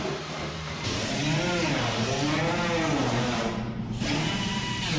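Handheld power tool working on rusty truck sheet metal, its pitch repeatedly rising and falling as it runs, with a brief break about four seconds in.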